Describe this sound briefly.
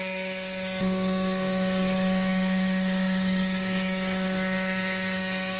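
CNC wood router's spindle running at speed as its bit carves wood: a steady high-speed motor hum with cutting noise, changing abruptly several times.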